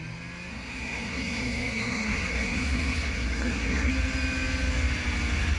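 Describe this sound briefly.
Snowmobile engine running at trail speed, heard from the sled itself.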